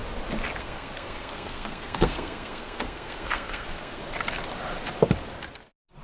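A car door being opened and someone getting into a Mini Electric hatch: footsteps and handling noise, with two sharp knocks, about two seconds in and about five seconds in. The sound cuts off suddenly just before the end.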